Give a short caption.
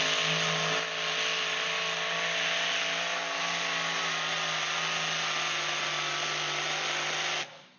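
Modified pulling tractor's Hemi V8 engine running at full throttle under load on the track.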